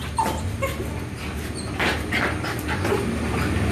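Puppy giving a few short, high whimpers and yips while it jumps at and nips a person's hands in play-biting, with brief scuffles around two seconds in.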